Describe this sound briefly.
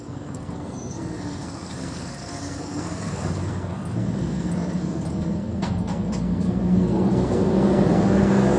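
Motor vehicles running past on the street.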